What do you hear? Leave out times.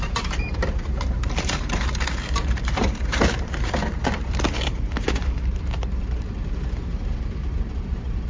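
Steady low rumble of the ferry's engines carried through the ship, heard inside a passenger lounge.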